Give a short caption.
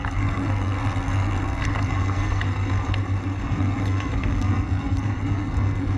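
Steady wind rush buffeting a bike-mounted camera's microphone as the bicycle rides at race speed, with a low rumble.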